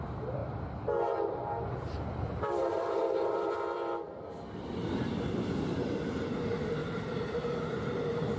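Nathan Airchime K5LA five-chime horn on an Amtrak P42DC locomotive sounding a short blast and then a longer one, about a second apart. From about five seconds in, the locomotive and passenger cars go past at speed with a steady rush of wheels on rail.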